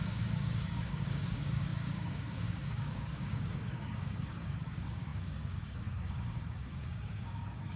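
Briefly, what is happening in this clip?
Steady, high-pitched drone of insects, one unbroken tone, over a low steady rumble.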